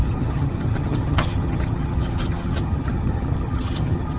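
Steady low hum inside a parked car, its engine and air conditioning running. A few short clicks of eating cut through it, from chewing and from the fork in the takeout box.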